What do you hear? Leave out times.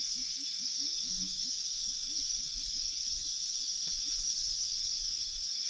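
Steady, high-pitched drone of an insect chorus that keeps going without a break, with a few faint low rumbles beneath it.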